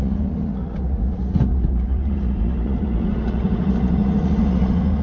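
Engine of a six-wheel 4x4 truck running steadily as it drives along a desert sand track, with a sharp knock about one and a half seconds in.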